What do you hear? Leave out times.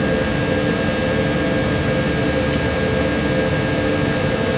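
Steady cabin noise of a jet airliner climbing after takeoff: engine and airflow noise heard inside the passenger cabin, with a steady hum of a few held tones.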